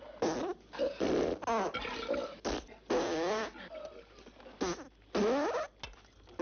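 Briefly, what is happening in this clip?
A chorus of farts from several men, about a dozen one after another. The first is a long one wavering in pitch; the rest are shorter and varied.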